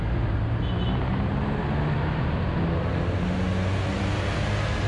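Busy city road traffic: a steady mix of car, bus and jeepney engines running on a wide multi-lane avenue, with a low engine hum underneath.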